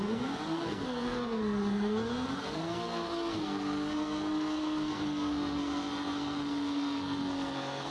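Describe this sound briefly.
An SUV engine revving up and down again and again, its pitch rising and falling.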